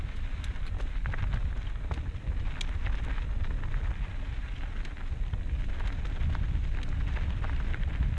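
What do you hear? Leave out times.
Mountain bike coasting down a dirt singletrack: a steady wind rumble on the microphone, with the tyres crunching over loose dirt and frequent small clicks and rattles from the bike.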